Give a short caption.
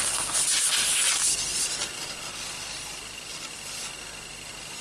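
Sheets of card stock being handled and set down on a craft mat.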